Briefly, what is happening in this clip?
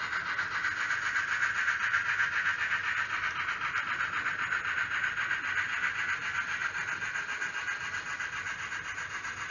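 N scale model Challenger locomotive running down the layout's spiral track: a steady, high running sound from the model's motor and wheels on rail.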